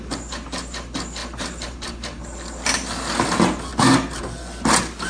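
Brother MFC-J875DW inkjet all-in-one printer starting a test print: its mechanism makes a string of light clicks and clacks, with a few louder knocks in the second half.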